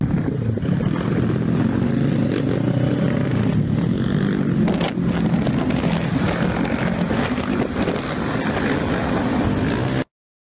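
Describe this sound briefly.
Many motorcycle and scooter engines running together in a dense pack of moving bikes.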